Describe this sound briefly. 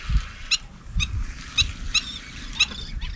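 Birds calling: repeated short, sharp calls.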